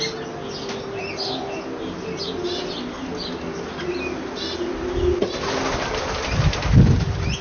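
Small birds chirping over a dove's steady, low cooing, then, about five and a half seconds in, a loud burst of wing flapping as the birds at the bird bath fly off.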